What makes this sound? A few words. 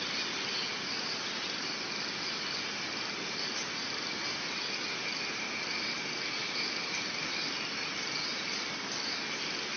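insects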